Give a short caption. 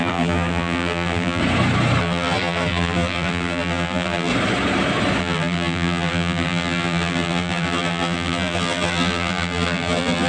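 Kobelco hydraulic excavator's diesel engine running steadily under load as it digs and swings, with several sharp clatters of rock and soil dropping into a dump truck's steel bed.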